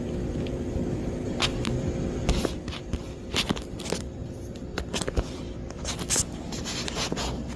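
Scattered light crackles and clicks at irregular moments over a faint steady hum, with rustling of plastic wrapping.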